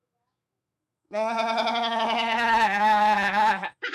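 A man's voice in one long, quavering laugh at a steady pitch, starting just over a second in and lasting about two and a half seconds.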